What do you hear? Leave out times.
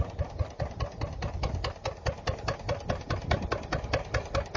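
Arrow C-66 single-cylinder gas engine running at a steady speed, driving an oil-well pumping unit.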